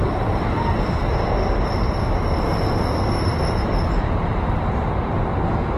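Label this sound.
train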